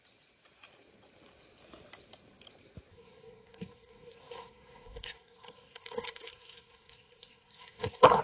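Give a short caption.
Dry bamboo strips rustling and clicking as they are bent and woven around a bamboo tube by hand.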